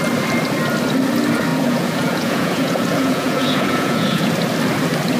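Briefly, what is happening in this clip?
Steady trickling of water, with a few faint high tones and chirps over it.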